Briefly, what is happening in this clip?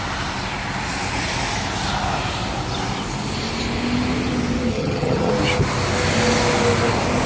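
Steady road-traffic and vehicle engine noise with a low rumble.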